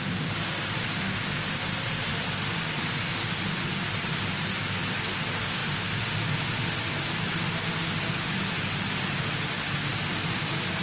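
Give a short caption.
Steady rushing background noise with a low hum underneath, unchanging throughout, like running water.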